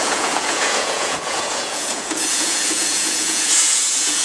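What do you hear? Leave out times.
Freight cars rolling past at speed: a steady rumble and clatter of steel wheels on rail.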